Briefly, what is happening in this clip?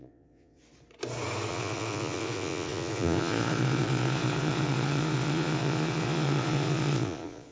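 Countertop blender blending a smoothie, in two runs.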